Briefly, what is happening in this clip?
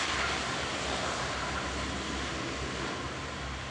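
Lockheed P-3C Orion's four Allison T56 turboprop engines running as the aircraft rolls along the runway on its landing.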